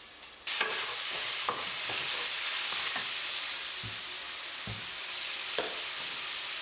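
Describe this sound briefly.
Beef pieces sizzling as they fry in a stainless steel pan.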